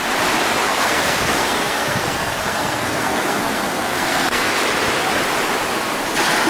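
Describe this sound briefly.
Small waves breaking and washing up a sandy beach, a steady hiss of surf, broken by a few brief dropouts.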